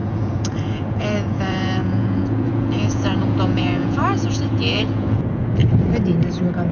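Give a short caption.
A woman talking over the steady low hum of a car's engine and road noise inside the cabin.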